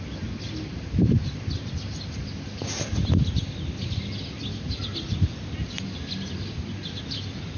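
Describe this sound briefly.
Outdoor field ambience with faint, scattered bird chirps.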